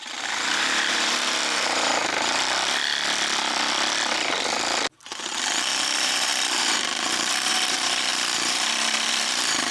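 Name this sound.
electric saw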